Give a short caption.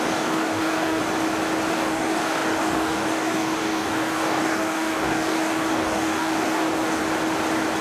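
Class 66 diesel-electric locomotive's EMD two-stroke V12 idling at a standstill: a steady hum with one clear held tone, over a continuous hiss, in heavy rain.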